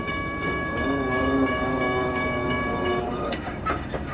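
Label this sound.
train horn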